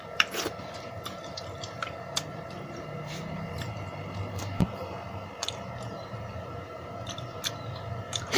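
A person chewing a mouthful of pakhala (rice soaked in water) eaten by hand, with scattered small clicks as the fingers work the rice in steel bowls; one sharper click about halfway through.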